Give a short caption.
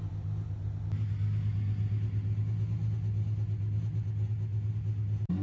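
Sports car engine idling close by with a low, even note. The sound jumps abruptly a few times, as between separate takes.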